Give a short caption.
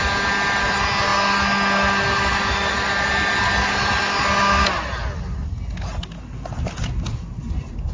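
Electric heat gun blowing hot air, a faint steady hiss with a light hum, melting the solder ring inside a solder-seal heat-shrink connector.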